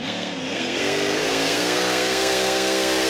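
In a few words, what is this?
tractor engine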